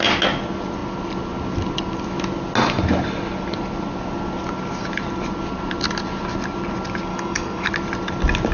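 9-volt batteries being handled and clipped together by their snap terminals: a quick cluster of clicks at the start, one sharp click about three seconds in, then scattered light ticks.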